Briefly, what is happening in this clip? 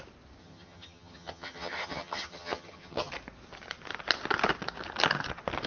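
Thin plastic parts packet crinkling and tearing as it is cut open with scissors and pulled apart.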